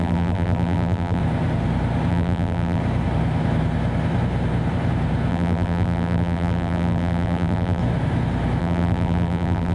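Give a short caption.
Detroit Diesel 6V92TA two-stroke V6 diesel of a 1995 Nova Bus Classic idling steadily, heard from inside the bus as it stands at a stop.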